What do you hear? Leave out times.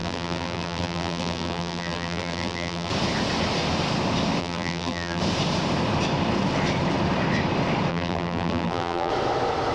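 Fire hose spraying water onto a burning shed: a steady, loud rushing noise over a low rumble.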